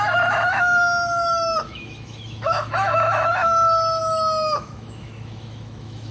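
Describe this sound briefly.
Roosters crowing.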